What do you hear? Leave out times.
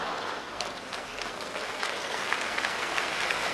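Large audience laughing and applauding in a hall after a punchline.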